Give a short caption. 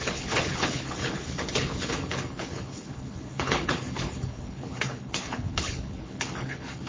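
Diced celery and onion sizzling in oil in a stainless steel skillet, with many short metallic knocks and scrapes as the pan is shaken on the gas grate and a metal spoon stirs against the pan.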